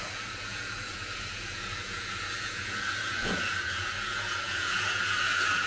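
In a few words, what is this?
hum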